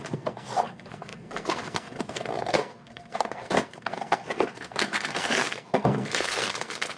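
Small cardboard blind box handled and opened, its flaps scraping and tapping in a run of short clicks and rustles, then a foil bag crinkling near the end.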